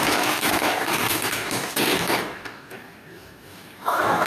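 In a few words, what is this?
crinkling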